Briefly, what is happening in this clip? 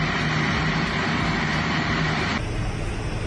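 Large oil refinery fire burning: a steady rushing noise with a constant low hum underneath.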